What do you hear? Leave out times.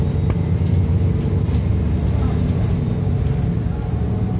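Cabin noise inside a 2020 Nova Bus LFS hybrid-electric city bus under way: a steady low rumble and hum from the drivetrain and road.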